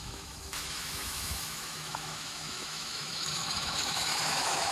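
LEGO 60337 Express Passenger Train running along plastic track: a steady low motor hum with a rushing rattle of wheels on the track that grows louder near the end as the train comes close.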